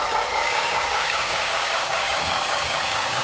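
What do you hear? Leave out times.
Radio-controlled model truck running: a steady whine of small electric motors and gearing, wavering a little in pitch, with a constant rattle.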